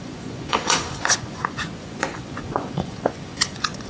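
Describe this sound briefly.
Flat-blade screwdriver prying apart a 3D-printed plastic tire mold to free a cast silicone tire: irregular clicks, snaps and crackles of the plastic parts and blade.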